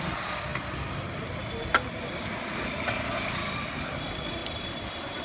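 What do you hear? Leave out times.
Street traffic noise, a steady low rumble.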